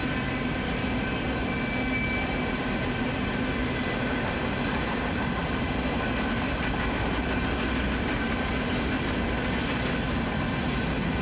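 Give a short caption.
Freight train of tank cars rolling past: a steady rumble of steel wheels on rail with a few steady high ringing tones over it.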